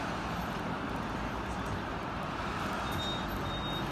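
Steady rumble of city road traffic and the tram itself, heard from the upper deck of a Hong Kong double-decker tram. A faint high whine comes in about three seconds in.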